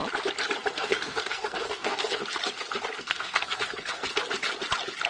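Hand swishing and splashing water in a bucket, stirring washing powder in to whip up a foam: a continuous run of quick splashes.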